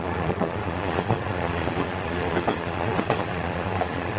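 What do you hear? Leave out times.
KiHa 40 diesel railcar under way.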